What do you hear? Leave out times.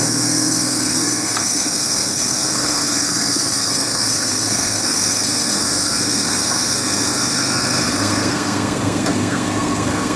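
Small engine running steadily, a low hum under a high hiss.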